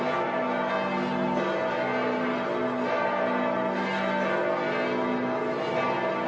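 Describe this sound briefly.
Church bells pealing, many ringing tones overlapping.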